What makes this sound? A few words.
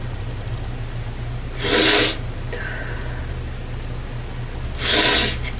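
sniffing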